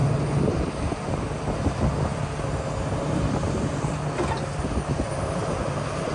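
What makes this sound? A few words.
excavator engine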